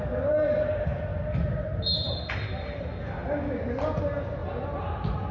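Players shouting to each other across an indoor soccer pitch in a large echoing hall, with a sharp knock of the ball being kicked about two and a half seconds in. A short high-pitched tone sounds just before the kick.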